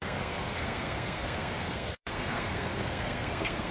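Mountain creek rushing over rocks in small cascades: a steady rush of water, broken by two brief silent gaps, one just after the start and one about two seconds in.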